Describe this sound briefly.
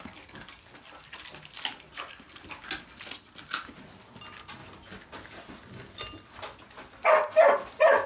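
Puppies vocalising while feeding on a piece of raw meat.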